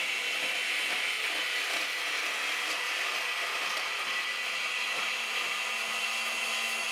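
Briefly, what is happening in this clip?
Cordless portable band saw cutting through thin-wall chromoly steel tube in one long continuous cut: a steady motor whine with the blade rasping through the metal.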